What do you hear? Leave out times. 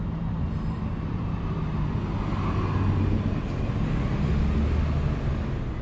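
Street traffic.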